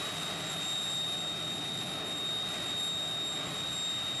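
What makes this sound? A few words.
jet engine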